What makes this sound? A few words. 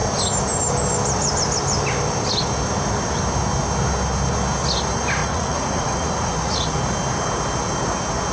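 birdsong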